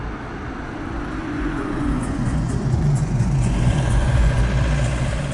Berlin: Vermessungspunkt Maybachufer / Bürknerstraße - Klangvermessung Kreuzkölln ::: 20.03.2011 ::: 04:31
Berlin, Germany